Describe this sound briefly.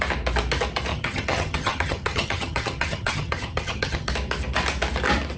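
Tarot deck being shuffled by hand, cards dropping from one hand into the other in a rapid run of soft clicks.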